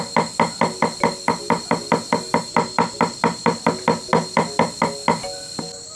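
A cleaver mincing garlic on a wooden chopping block: quick, even knocks about four a second, which stop about five seconds in.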